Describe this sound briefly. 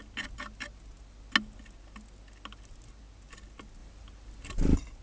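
Small birds, a Eurasian tree sparrow and a Daurian redstart, pecking at seed in a feeding tray and hopping on a wooden feeder: scattered light taps and clicks.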